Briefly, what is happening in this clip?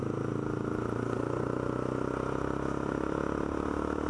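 Honda CB300's single-cylinder engine running under way at low town speed, its note shifting up and down several times as the throttle and gears change.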